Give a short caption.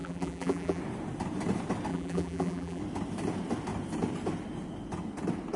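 Metro de Madrid train approaching and passing on open-air track.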